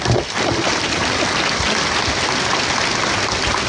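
An audience applauding: a dense, steady patter of many hands clapping that sets in with a loud burst just after the start.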